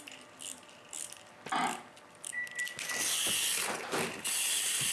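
Clockwork of a wind-up hopping toy buzzing in short bursts about twice a second as it hops. There is a sharp knock just under two seconds in, then a loud steady rushing noise takes over in the second half.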